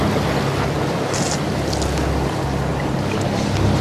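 Fishing boat's engine running steadily with a low hum, under a haze of wind and sea noise.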